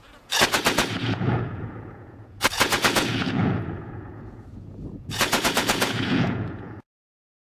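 An automatic rifle firing three short full-auto bursts of several rapid shots each, about two and a half seconds apart. Each burst is followed by a rolling echo.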